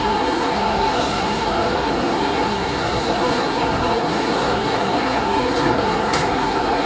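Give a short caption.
Plastic recycling extruder (plastic gitti machine) running steadily, pushing out molten plastic; its drive gives a steady hum of several tones over a noisy rumble.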